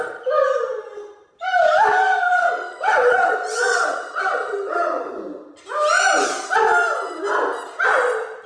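A Great Dane howling along with the repeated squeaks of a squeaky mouse ball toy he is pressing, a continuous run of wailing calls that slide down in pitch.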